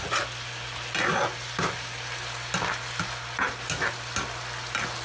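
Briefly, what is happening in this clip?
Plastic spoon stirring eggplant and tofu in a nonstick skillet, with sharp scrapes and taps against the pan over the sizzle of the simmering sauce.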